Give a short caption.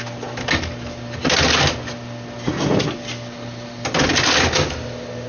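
Toner and drum cartridges being slid back into a Brother MFC-9125 colour laser printer.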